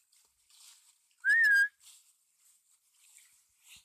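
A person's short, loud whistle about one and a half seconds in: one note that rises and then levels off. Faint rustling of footsteps on dry fallen leaves.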